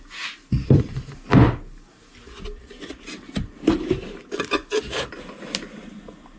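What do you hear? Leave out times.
Hands handling an antique wooden cigar box: irregular wooden knocks, taps and rubbing as the box is turned and set down.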